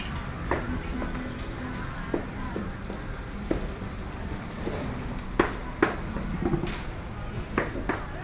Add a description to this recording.
Walking in traditional markets